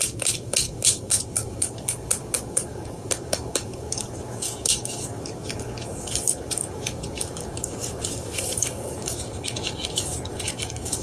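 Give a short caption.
Small cosmetic item and its packaging handled by hand.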